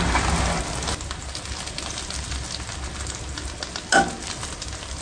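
Freshly baked almond florentine topping, a caramel of butter, sugar, cream and honey coating sliced almonds, faintly sizzling and crackling on its tray in a toaster oven whose door has just been opened. A few light clatters come in the first second and a single sharp click a little over four seconds in. The sound cuts off suddenly near the end.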